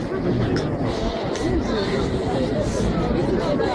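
Crowd of spectators chattering: many overlapping voices with no clear words, steady throughout.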